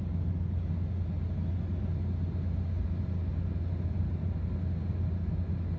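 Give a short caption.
Steady low drone of a jet airliner in flight, engine and airflow noise heard inside the cabin from a window seat beside the wing-mounted turbofan.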